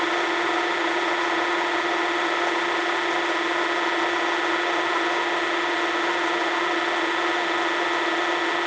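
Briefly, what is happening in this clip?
A few metallic clicks as a bit is tightened in the chuck.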